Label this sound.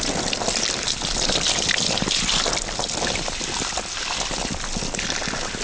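pouring water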